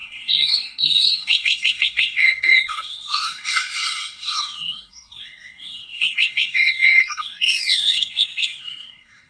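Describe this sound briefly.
Oriental magpie-robin (kacer) singing in long, varied phrases of quick whistled glides and rapid rolling trills, with short pauses between phrases.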